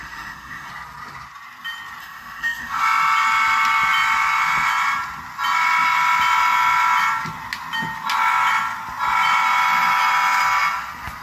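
Sound-equipped model diesel locomotive sounding its horn through its small onboard speaker: two long blasts, a short one and a final long one, the long-long-short-long signal for a grade crossing.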